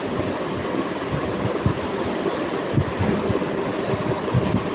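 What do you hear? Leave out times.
Steady background noise with a faint steady hum and scattered soft low thumps.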